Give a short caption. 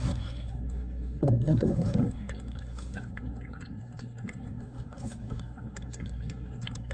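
Used engine oil draining from an Audi Q7's oil pan drain hole into a catch pan, falling in a steady stream.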